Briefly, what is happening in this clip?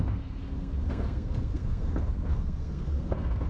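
Heritage electric tram running along the line, heard from on board: a steady low rumble with wheels clicking over rail joints and the body rattling.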